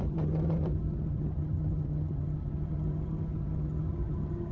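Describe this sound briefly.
Ferrari F355 Challenge's V8 heard from inside the cabin at speed over heavy road and wind rumble.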